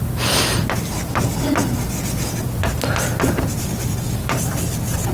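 Chalk writing on a blackboard, faint: short scratchy strokes and a series of sharp taps as the chalk meets the board.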